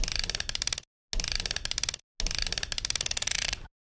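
Rapid mechanical ratcheting clicks in three bursts with short silent gaps between them, the last burst the longest.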